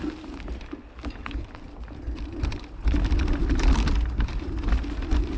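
Mountain bike rolling over a rough dirt trail, its frame and drivetrain clicking and rattling over bumps and roots, with a heavy low rumble on the bike-mounted microphone; it gets louder about three seconds in.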